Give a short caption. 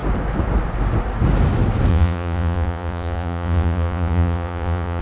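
Steady low rumble of factory room noise, with a few faint light clicks as a screwdriver and small parts are handled inside the robot's arm housing.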